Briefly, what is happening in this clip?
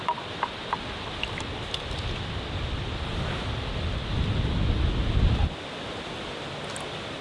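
Water poured into a small glass tank holding a flashlight, the pitch of the pour rising as the tank fills.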